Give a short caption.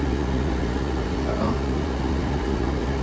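Power AirFryer XL air fryer's fan running with a steady whir over a low hum.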